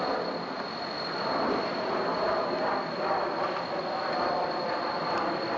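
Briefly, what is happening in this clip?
Steady rumbling noise of a moving road vehicle, with a thin, steady high whine over it.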